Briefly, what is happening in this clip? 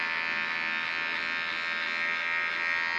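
Cordless hair clipper running with a steady electric hum while its blade is worked over short hair at the nape.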